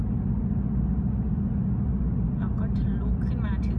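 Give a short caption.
Steady road and engine noise from inside a car driving through a road tunnel, with a low drone.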